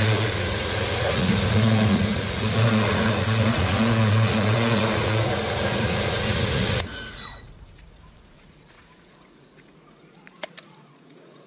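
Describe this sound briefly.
Michelin MPX 14E electric pressure washer running, its motor humming under the loud hiss of the high-pressure jet from a rotary nozzle spraying a car.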